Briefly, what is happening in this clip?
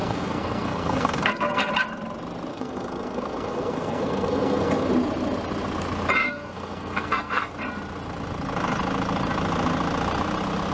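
John Deere 6420 tractor's four-cylinder turbo diesel engine running steadily at idle.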